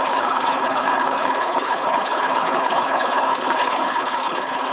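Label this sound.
film projector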